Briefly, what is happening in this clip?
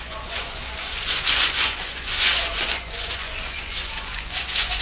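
Black plastic bag and packing tape crinkling and tearing in several short bursts as the wrapping is cut and pulled open with scissors.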